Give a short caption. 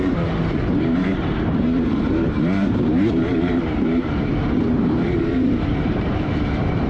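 Two-stroke engine of a 2018 Husqvarna TX300 enduro dirt bike under riding load, its pitch repeatedly climbing as it accelerates and dropping with each shift or throttle-off, over steady wind and trail noise.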